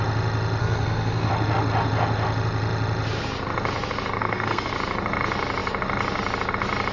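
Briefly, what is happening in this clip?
Small electric bench air compressor running with a steady low hum while feeding a hand-held air spray gun.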